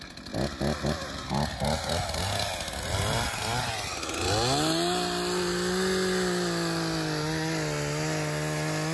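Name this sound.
chainsaw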